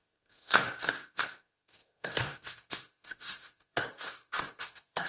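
Kitchen knife rapidly chopping onion on a wooden cutting board: a quick run of sharp knife strikes, about three or four a second, stopping just before the end.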